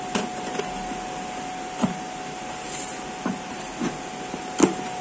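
Scattered knocks and rustles of a cardboard shipping box being handled and opened, about seven short ones, over a steady hum.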